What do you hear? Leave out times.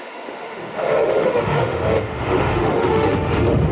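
F-35 fighter jet's single afterburning turbofan engine, with the afterburner lit, on a display pass.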